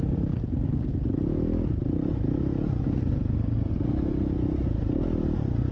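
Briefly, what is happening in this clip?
Dirt bike engine running at low revs while ridden slowly over rough stony ground, the revs rising and falling with the throttle, with occasional clatter from the bike.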